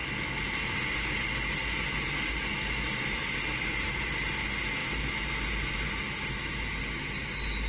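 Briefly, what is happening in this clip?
Aero L-29 Delfín's single M-701 turbojet heard from inside the cockpit.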